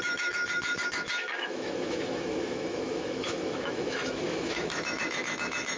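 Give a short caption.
Hand hammer striking a red-hot steel axe blank on an anvil in rapid repeated blows, the anvil ringing with a steady high tone. The hammering stops briefly a few times.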